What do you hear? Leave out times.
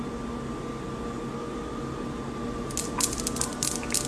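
Steady background hum.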